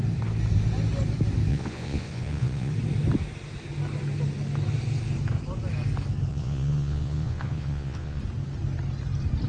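Steady low engine hum from a moored river passenger boat's engine running at idle, with scattered small clicks and faint voices around it.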